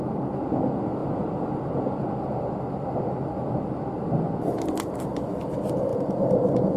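Steady rumble of a running train's passenger cabin. From about four and a half seconds in, paper rustling and light clicks as the paper-wrapped bento box is handled and lifted off the plastic tray table.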